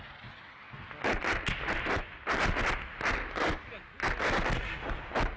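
Salvo of a Grad multiple rocket launcher: a rising rumble, then from about a second and a half in a rapid string of heavy blasts, about three a second.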